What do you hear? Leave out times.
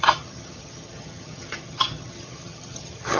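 Carving knife cutting small chips from a hand-held wooden figure being whittled.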